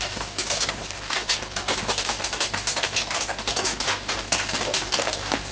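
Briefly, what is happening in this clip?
Heavy rain falling on a tin shed roof: a dense, continuous popping and ticking, with a low steady hum beneath.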